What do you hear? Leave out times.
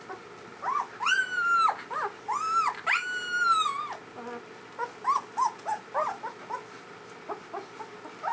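Newborn German Shepherd puppies whimpering and squealing: a string of short, arching cries.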